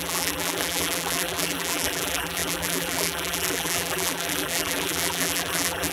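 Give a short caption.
Steady mechanical noise of sawmill machinery running, an even din with no breaks.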